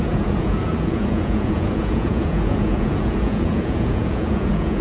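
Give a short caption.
New York City subway train running: a steady, loud rumble with a low hum.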